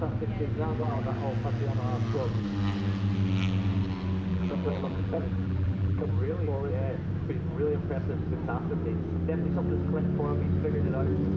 moto three free practice one ... maggotts ... olympus ls 14 integral mics ...